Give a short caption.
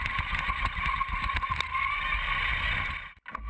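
Homemade radio-controlled tracked vehicle driving over sand, heard from on board: a steady drive whine over a dense rumble and rattle from the tracks and running gear.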